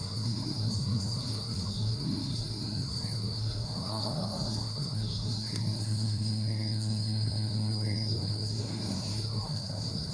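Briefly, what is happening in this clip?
A steady, high-pitched chorus of insects trilling without a break.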